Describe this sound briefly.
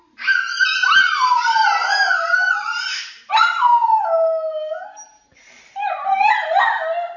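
Small dog howling: a series of long, high-pitched, wavering howls that glide up and down, about five in a row.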